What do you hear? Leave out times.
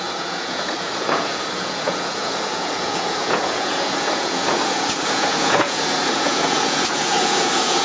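Slow-moving train passing close by.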